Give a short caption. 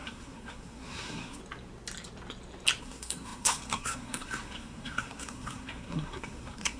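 Close-miked chewing of crunchy food, homemade potato chips and pickle slices, with many sharp crackles and crunches through the mouthful.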